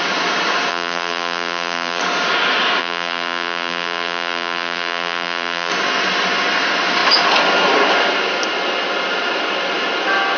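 Interior running noise of a CTA 3200-series rapid transit car, a steady rumble with motor whine, easing off as the train comes into a station stop. A sharp clunk sounds about seven seconds in.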